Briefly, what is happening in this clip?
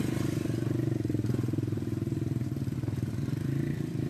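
Motorcycle engines running at low speed, labouring up a rough, rocky dirt trail.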